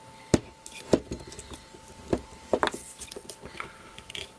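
Metal 'helping hands' soldering stand being set down and its alligator clip clamped onto a small circuit board: a handful of clicks and knocks, the sharpest about half a second in. A faint steady tone sits underneath.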